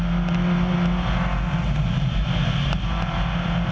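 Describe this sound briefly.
Subaru rally car's flat-four engine heard from inside the cabin, pulling hard on a gravel road, its pitch climbing under acceleration and dropping sharply at each upshift several times. Under it runs the steady hiss and rattle of gravel under the tyres.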